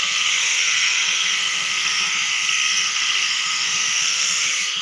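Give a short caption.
Angle grinder with a cutting disc running steadily under load, cutting galvanized steel pipe.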